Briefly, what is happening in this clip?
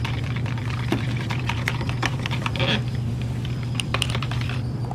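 Metal ladle and wire whisk clinking against glass and plastic mixing containers, with a few sharp clinks.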